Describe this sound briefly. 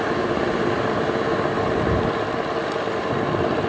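Kubota M6040SU tractors' diesel engines running steadily under load, pulling rotary tillers through wet paddy mud.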